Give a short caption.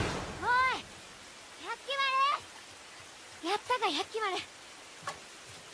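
Steady rain falling throughout.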